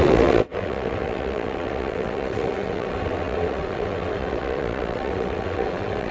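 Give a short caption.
Toilet water rushing as it flushes and refills.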